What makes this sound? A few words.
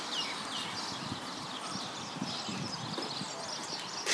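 bird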